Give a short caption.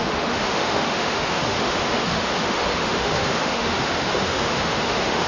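Steady rain falling: an even hiss, with no separate drops standing out and no change in strength.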